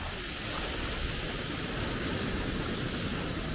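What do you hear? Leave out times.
Sea waves washing up and drawing back over a pebble beach.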